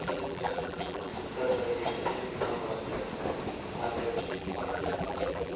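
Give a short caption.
A JNR 113-series electric multiple unit pulls into a station platform, its wheels rumbling and clattering over the rails.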